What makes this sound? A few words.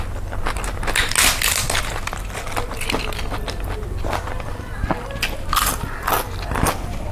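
papad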